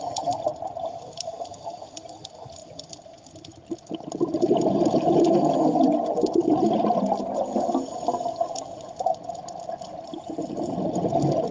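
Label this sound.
scuba bubbles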